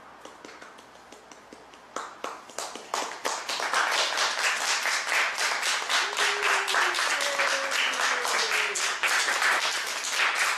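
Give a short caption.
Audience applauding.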